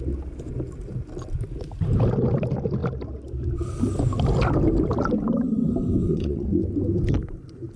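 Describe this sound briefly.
Underwater sound of a scuba diver breathing through a regulator.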